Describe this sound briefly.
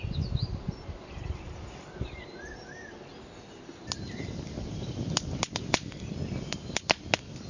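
Wood fire of split kindling crackling.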